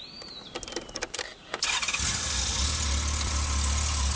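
1988 Honda Gold Wing GL1500's flat-six engine being started: a few clicks, then the engine catches about one and a half seconds in and settles into a steady idle.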